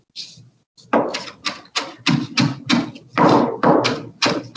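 Chef's knife chopping fresh cilantro on a cutting board: a steady run of sharp chops, about three a second, starting about a second in.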